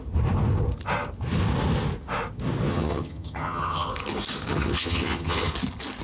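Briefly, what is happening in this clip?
Close-miked eating.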